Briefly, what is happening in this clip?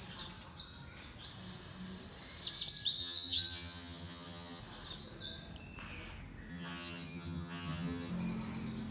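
Caged white-eye (pleci, Zosterops) singing loudly: phrases of rapid, high, downward-sweeping twittering notes, broken by short pauses.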